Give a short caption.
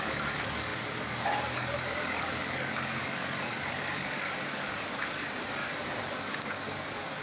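Meat sizzling on a large flat iron griddle (tawa).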